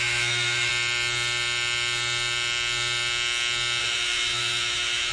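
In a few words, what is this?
hair clippers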